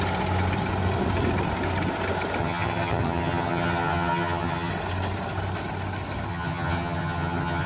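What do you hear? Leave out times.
Rice combine harvester's diesel engine running steadily as it cuts and threshes rice, with a deep, even hum.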